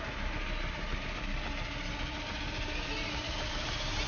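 Steady outdoor background noise with a low rumble and no clear events, the kind left by wind, rain or distant traffic.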